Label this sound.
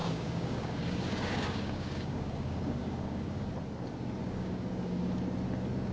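pickup truck engine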